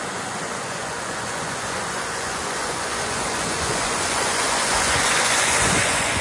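Waterfall rushing, a steady hiss of falling water that grows louder towards the end and then cuts off suddenly.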